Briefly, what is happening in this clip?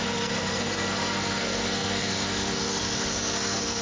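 Techno LCX 59120 CNC router engraving lettering into MDF with a V-bit: the HSD electro spindle runs steadily as the bit cuts, along with the steady hum of the Becker VTLF 250 vacuum pump holding the sheet on the vacuum table.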